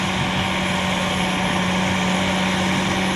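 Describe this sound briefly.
Tractor engine running steadily under load while it pulls a two-axle slurry tanker with a soil injector.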